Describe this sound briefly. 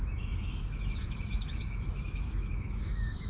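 Several songbirds chirping and warbling without a break, over a steady low rumble.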